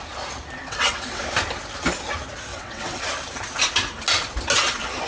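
A spoon stirring in a cooking pot, clinking and scraping against its sides in a loose scatter of sharp clinks, the loudest a little past the middle.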